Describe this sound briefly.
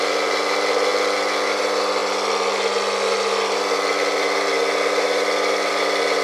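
Three-phase induction motor, wired in delta and run on single-phase 220 V through a capacitor, running with a steady electrical hum and its bearings droning. The bearings have not been replaced.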